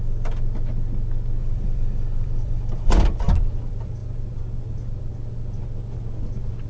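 Steady low hum of a parked car idling, heard from inside the cabin. About halfway through comes one loud clunk from the car's body, followed by a smaller one. A few faint clicks come near the end.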